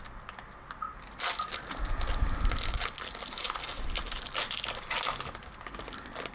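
Hockey card packs being torn open and their wrappers crinkled, with the cards being handled. There are irregular crackles and rustles, starting about one and a half seconds in.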